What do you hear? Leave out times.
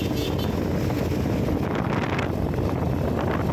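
A motor vehicle running on the road.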